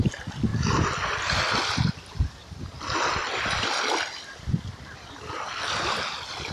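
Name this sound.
waves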